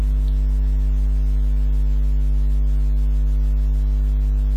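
Loud, steady electrical mains hum: a deep buzz with a stack of overtones above it, unchanging throughout.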